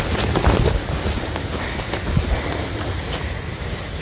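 Footsteps of a hiker walking on short dry grass, a few steps in the first second and then quieter.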